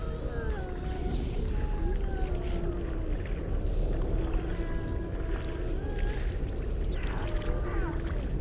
grey seals soundscape ... generally females and pups ... parabolic ... bird calls ... pipit ... crow ... pied wagtail ... skylark ... all sorts of background noise ...
England, United Kingdom, 3 December 2019, 09:45